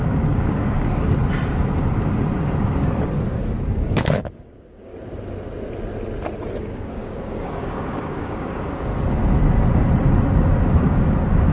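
Car cabin noise while driving on a snow-covered road: steady engine and tyre noise with a sharp click about three and a half seconds in, after which the noise cuts to much quieter and builds back up near the end.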